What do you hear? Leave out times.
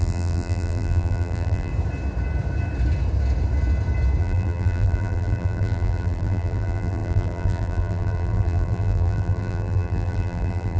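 A BNSF GE ES44C4 diesel-electric locomotive, with its GEVO V12 engine, running at a standstill with a steady low rumble.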